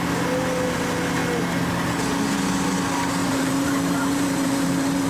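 Machinery of a menhaden purse-seine vessel running steadily: a loud, even engine drone with two constant low hums.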